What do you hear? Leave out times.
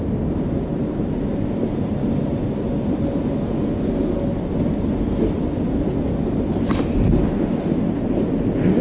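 Triumph Scrambler 900's parallel-twin engine running steadily at low revs as the bike rolls slowly through an underground car park, a low rumble.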